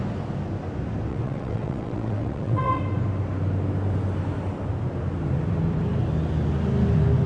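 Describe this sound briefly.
City street traffic running alongside.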